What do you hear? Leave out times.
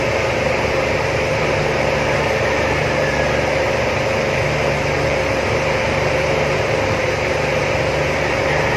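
A running fan's steady hum and hiss.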